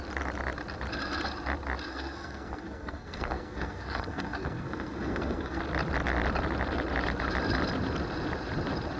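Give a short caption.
A 2020 Trek Dual Sport 4 bicycle being ridden: its drivetrain ticks and rattles mechanically over steady tyre and wind noise. Scattered sharp clicks and knocks come at irregular intervals.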